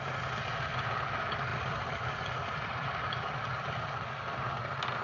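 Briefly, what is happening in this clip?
Niche Zero conical burr grinder grinding a single dose of coffee beans.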